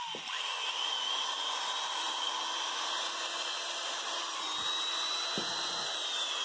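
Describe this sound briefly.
Hitachi two-function 14 mm electric drill running free with no load, a high motor whine.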